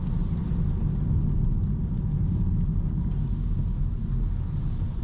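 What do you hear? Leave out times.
Cabin noise of a 2024 Opel Corsa with an 8-speed automatic, driving on a wet road: a steady low rumble of engine and tyres on wet tarmac.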